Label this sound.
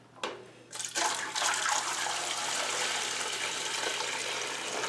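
liquid pouring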